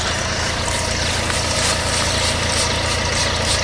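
Steady low hum with no distinct events, at a moderate level.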